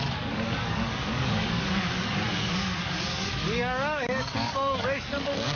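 Small youth dirt bike engine running as the bike rides past close by, a steady wavering drone that gives way to a voice about three and a half seconds in.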